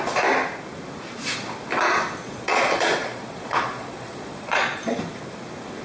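Irregular metal clinks and clicks, about nine in all, from a wrench working the bolts of a homemade aluminium-bar screen-mesh stretcher as the mesh is tightened.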